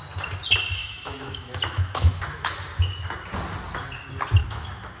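Table tennis rally: the ball clicks sharply off the bats and bounces on the table in a quick, irregular back-and-forth.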